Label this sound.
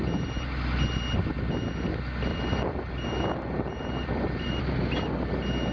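truck backup alarm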